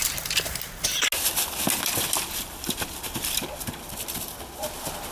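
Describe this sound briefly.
Footsteps of people running through dry leaf litter and twigs: a quick, uneven run of crunches and snaps.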